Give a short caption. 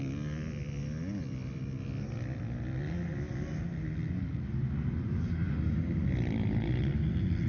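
Dirt bike engines running on a motocross track, their pitch wavering up and down as the riders work the throttle, over a constant low engine drone.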